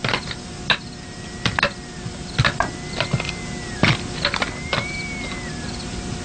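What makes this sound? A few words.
wood chopping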